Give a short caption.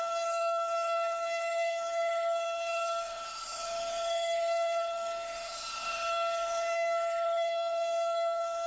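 Federal Signal 2001-DC outdoor warning siren sounding a loud, steady single tone during a test. Its rotating horn makes the sound swell and fade gently as it turns toward and away.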